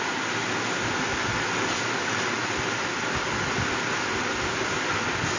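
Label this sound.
background noise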